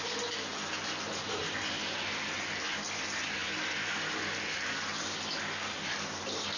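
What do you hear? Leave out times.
Handheld shower head spraying water over a wet poodle's coat, a steady hiss of running water with small splashes.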